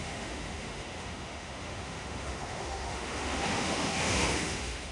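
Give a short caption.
Surf breaking and washing up a sandy beach.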